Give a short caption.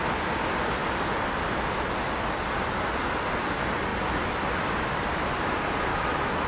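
Steady city road-traffic noise, an even, unchanging hum with no single vehicle or train passing standing out.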